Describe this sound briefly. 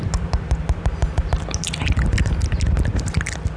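Kissing and wet mouth sounds pressed right against a microphone's mesh grille: rapid wet smacks and clicks over a low rumble.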